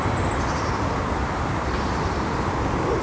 Contención Island Day 25 outer northeast - Walking to the sounds of Contención Island Day 25 Friday January 29th
The Poplars Roseworth Avenue The Grove Church Avenue Church Road
In the graveyard
headstones tumbled down
A metro passes
jackdaws call
Behind me
somewhere inside a yew tree
a pigeon coos
England, United Kingdom, 29 January 2021, 10:49